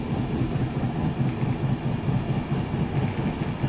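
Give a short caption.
Passenger train running through a station yard, heard inside the carriage: wheels clattering fast over rail joints and points over a steady rumble.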